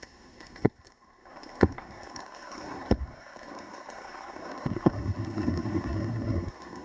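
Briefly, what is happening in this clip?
Paintball markers firing around the field: scattered sharp pops and a few quick strings of rapid shots.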